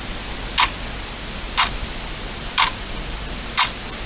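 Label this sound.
clock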